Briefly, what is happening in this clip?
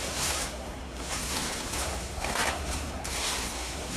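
Plastic packaging and bubble wrap rustling and crinkling in irregular bursts as a parcel is unwrapped by hand.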